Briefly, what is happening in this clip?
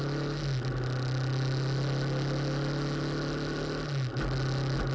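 Motorcycle engine running at road speed, heard from the bike itself.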